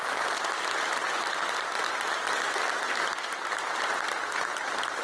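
A large audience applauding: many hands clapping steadily.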